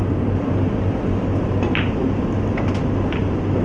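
A single sharp click of snooker balls striking each other about two seconds in, followed by a few fainter ticks, over a steady low room hum.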